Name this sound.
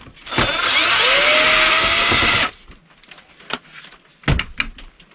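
drill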